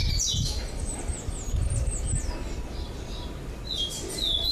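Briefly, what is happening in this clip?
Small songbird chirping in two bursts of quick, high, repeated notes.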